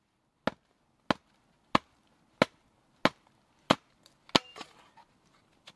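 Hatchet chopping firewood into kindling: eight sharp, evenly spaced blows, about one and a half a second. The last blow is followed by a brief crackle.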